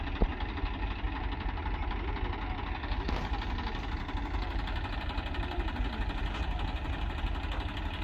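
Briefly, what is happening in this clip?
Diesel tractor engine running steadily at an even speed.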